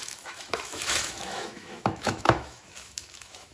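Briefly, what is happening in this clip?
A cloth rubbing over a wooden desktop in stretches of soft hissing strokes, broken by knocks and thumps on the desk.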